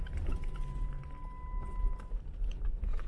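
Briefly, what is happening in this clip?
Jeep Wrangler engine running at low revs.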